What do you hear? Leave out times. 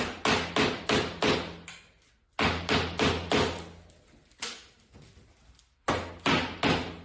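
Mallet striking a PVC pipe to seat it into a fitting.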